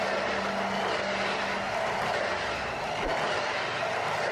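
Tamiya Mini 4WD car running laps on a plastic multi-lane track, its small electric motor whirring and its wheels and rollers rattling along the lanes and walls in a steady rush of noise. One short knock about three seconds in.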